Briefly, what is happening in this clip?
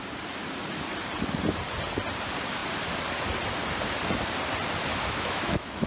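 Steady rushing roar of a dam's water release, water jetting from a discharge tunnel in the cliff and crashing into the river in clouds of spray, slowly growing louder. A few short low thumps of wind hit the microphone.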